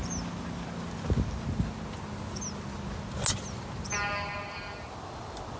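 A golf driver striking a teed ball: one sharp crack, by far the loudest sound, about three seconds in. A short held tone with many overtones follows for about a second, and small birds chirp faintly now and then.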